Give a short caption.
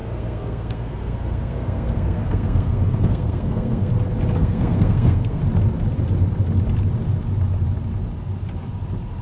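Car engine and road noise heard from inside the cabin while driving.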